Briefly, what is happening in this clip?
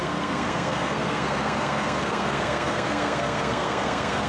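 The 2003 John Deere 6403's four-cylinder turbo diesel runs steadily as the tractor drives across gravel.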